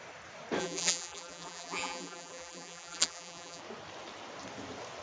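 Mostly quiet, with two sharp clicks about three seconds apart and a few soft rustles between them.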